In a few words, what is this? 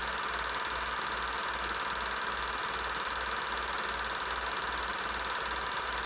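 film projector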